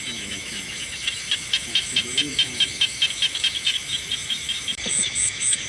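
Night chorus of crickets and other insects, with frogs calling, pulsing rhythmically several times a second. A steady high-pitched whine stops about four and a half seconds in, and a cricket then chirps in fast, regular pulses.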